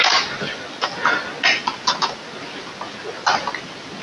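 Computer keyboard keystrokes: a handful of faint, irregular clicks as a few characters are typed.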